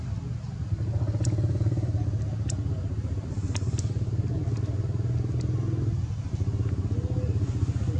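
A motor engine running steadily at low pitch, growing a little louder about half a second in, with a few short sharp clicks over it.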